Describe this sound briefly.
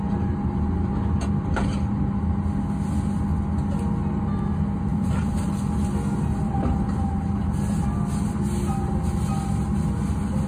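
Steady hum inside a parked airliner's cabin: a low drone with a thin whine over it, broken by scattered clicks and knocks.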